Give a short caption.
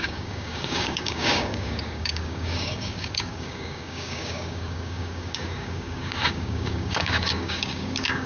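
Scattered small metal clicks and short scrapes of a small wrench and fingers working the breaker-points hold-down screw inside a distributor, over a low steady hum.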